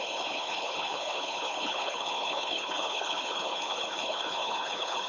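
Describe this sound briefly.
Oster Prima Latte II espresso machine's automatic milk frother running at its maximum foam setting, steaming and frothing milk into a glass.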